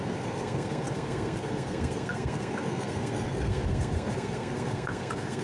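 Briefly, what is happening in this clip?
Oil pastel stick rubbing and scratching across paper in short strokes. A few soft knocks come through.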